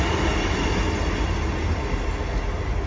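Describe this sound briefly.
A diesel multiple unit passing on the adjacent track.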